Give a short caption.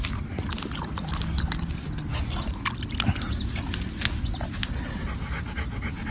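German Shepherd panting, with scattered small wet clicks as water is rubbed by hand into its neck fur.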